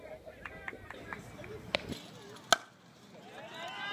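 A sharp crack of a youth bat striking a baseball about two and a half seconds in, with a fainter click a little before it, over faint distant voices.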